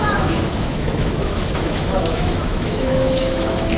Osnabrück Hbf, Deutschland - station ambience
Osnabrück Hauptbahnhof, waiting for departure, main station ambience
(Sony PCM D50, OKM2)
Osnabrück, Germany, 5 April 2019, 17:55